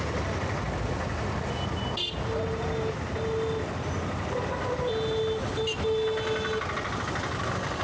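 Vehicle horns honking in a run of short and longer blasts from about two seconds in, over a steady rush of traffic and the flooded river.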